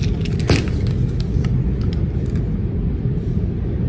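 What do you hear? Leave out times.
A plastic prescription pill bottle handled against a paper pharmacy bag.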